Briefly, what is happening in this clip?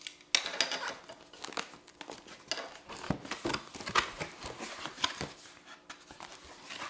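A cardboard blender box being opened by hand: cardboard scraping and rustling, flaps pulled open, and plastic-wrapped parts crinkling.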